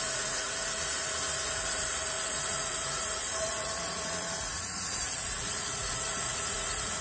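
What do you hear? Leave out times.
Electric drill running steadily as its bit bores through a guitar body into the neck heel, making a pilot hole for a longer neck screw.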